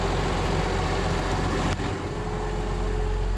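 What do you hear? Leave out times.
Tractor engine idling steadily, with a steady whine over it.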